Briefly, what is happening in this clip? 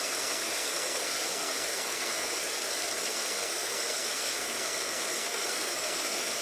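Makita 9403 4x24 belt sander running free with no workpiece, a loud steady whine over the rush of the belt, while its belt tracking is adjusted.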